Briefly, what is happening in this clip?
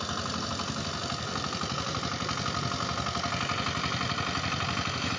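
Two-wheel power tiller's single-cylinder diesel engine running steadily with a rapid firing beat as it ploughs through wet paddy mud.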